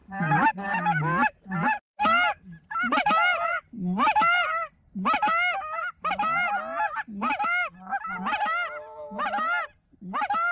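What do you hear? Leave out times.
Goose honking.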